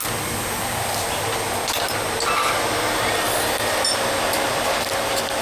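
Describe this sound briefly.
Irregular sharp clicks and ticks scattered over a steady faint hiss.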